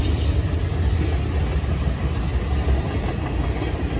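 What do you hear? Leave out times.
Freight train rolling past at close range, a string of tank cars giving way to autorack cars: a steady, loud rumble of steel wheels on the rails.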